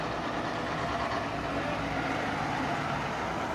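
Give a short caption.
Heavy trucks' diesel engines running as the trucks drive past one after another, the sound swelling and easing with each pass.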